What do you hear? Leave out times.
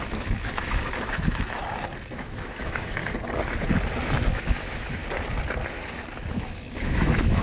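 Mountain bike being ridden over a rough trail: constant tyre noise and rattling of the frame and chain, broken by sharp knocks over bumps.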